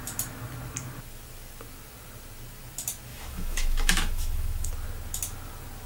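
Computer keyboard typing: a handful of scattered key taps and clicks. About three and a half seconds in comes a low thud with a rumble that is the loudest thing heard.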